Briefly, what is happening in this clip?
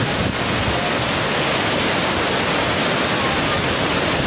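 Waterfall pouring over rock ledges.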